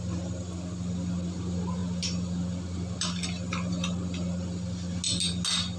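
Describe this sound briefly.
Metal tongs clinking against a small steel bowl as a hot lump of charcoal is set into it: a handful of short sharp clinks.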